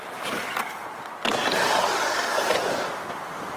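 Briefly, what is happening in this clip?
Skateboard wheels rolling across a halfpipe ramp, the rumble swelling and fading as the skater rides up and down the walls. Several sharp clacks come from the board and trucks striking the coping.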